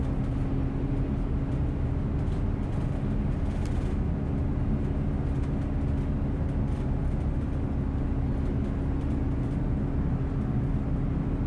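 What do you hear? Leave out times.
Bus driving along a road, heard from on board.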